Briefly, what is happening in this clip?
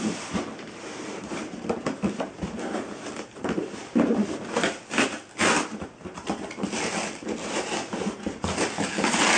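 Cardboard shipping box being handled and opened by hand.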